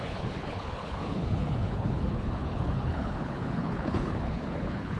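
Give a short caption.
Steady outdoor ambience of passing road traffic mixed with surf, with wind buffeting the microphone.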